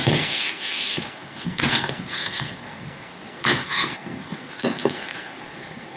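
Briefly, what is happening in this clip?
Short crinkles and taps of food packaging being handled on a table, a plastic wrapper and a paper drink carton with a straw, in four or five separate bursts.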